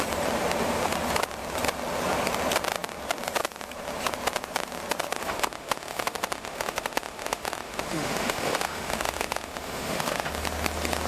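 Moving tour bus heard from inside the cabin: a steady rush of road noise with many small crackles and clicks through the middle, and a low engine drone that grows stronger in the last few seconds.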